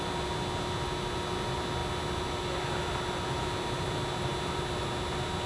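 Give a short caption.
Loud, steady machine hum and rush of air with several steady whining tones, like a large ventilation blower running.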